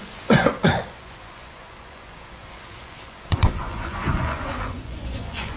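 Three short coughs in quick succession, then a few seconds later two sharp clicks close together, louder than the coughs.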